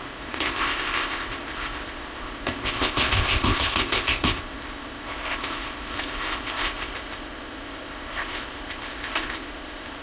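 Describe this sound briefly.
Soft rattling and rustling of LECA clay pebbles and a glass pot being handled around an orchid's roots, in irregular bursts.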